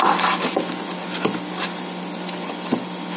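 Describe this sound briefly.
Kitchen knife cutting through an apple on a wooden cutting board.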